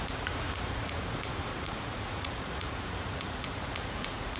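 Key-press clicks of the TouchPal on-screen keyboard on an HTC Magic phone, one per tap while typing: about a dozen short, high ticks at an uneven typing pace, faint.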